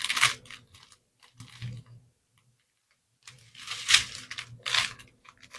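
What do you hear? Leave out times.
Small clear plastic bags of diamond painting drills crinkling as they are handled, in about seven bursts with short pauses between.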